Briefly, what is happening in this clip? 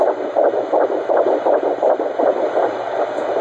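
Pocket fetal Doppler playing a 13-week fetal heartbeat: fast, even whooshing pulses at about 150 beats a minute, which the uploader finds echoey.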